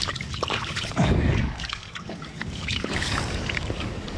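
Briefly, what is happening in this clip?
Close rustling and clattering of gear being moved about.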